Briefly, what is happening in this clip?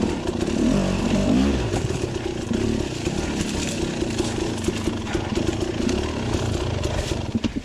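Enduro dirt bike engine heard on board, its revs rising and falling as it is ridden.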